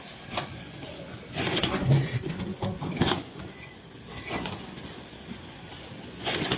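Cup-mask production machinery running: a steady high hiss with sharp clicks and knocks at irregular intervals, and two brief high-pitched tones, one about two seconds in and one near the end.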